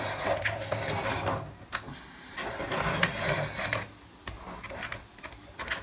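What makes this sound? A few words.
toy car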